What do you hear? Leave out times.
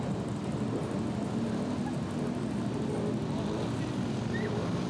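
Side-by-side UTV engines running under heavy load as they wade through deep muddy water.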